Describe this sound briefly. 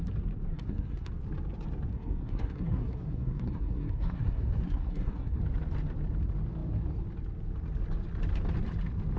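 A car being driven on town streets, heard from inside the cabin: a steady low rumble of engine and tyres with small knocks and rattles from the road.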